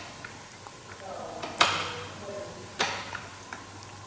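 A few sharp, faint metal clicks, the clearest about two and three seconds in, from a wrench working the bleeder screw on a motorcycle's rear brake caliper while the brake is being bled.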